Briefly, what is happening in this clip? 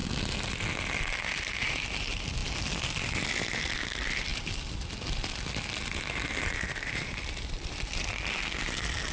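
Hands and fingers rubbing and working against each other close to a microphone.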